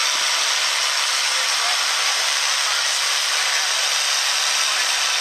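Diesel engine of a farm stock pulling tractor running hard under full load as it drags the weight-transfer sled down the track: a loud, steady noise with no letup.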